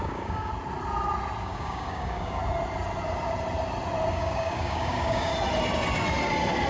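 A Siemens electric light rail train approaching on steel rails: a low rumble with whining tones that slowly glide in pitch. It grows louder over the last few seconds as the train nears.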